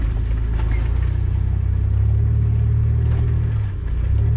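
Off-road 4x4's engine running steadily under way. The engine note dips briefly about three and a half seconds in, then picks up again.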